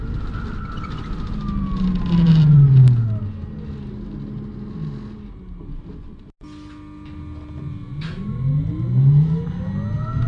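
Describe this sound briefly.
RATP city bus heard from inside the cabin while under way: steady drivetrain rumble and road noise with a high whine.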